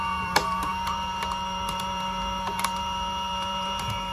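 A steady electrical hum made of several held tones, with a few faint clicks. The hum cuts off suddenly just after the end.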